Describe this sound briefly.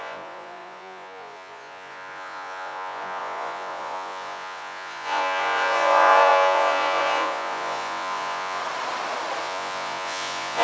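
Freight train's diesel locomotive air horn sounding three blasts for a grade crossing, the first short.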